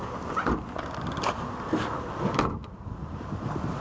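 A few light knocks, then one louder thump about two and a half seconds in: the trunk lid of a 2005 Ford Taurus being shut.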